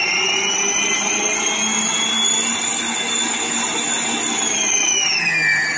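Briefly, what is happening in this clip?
Seco SG3015 stand mixer's motor running with an empty bowl.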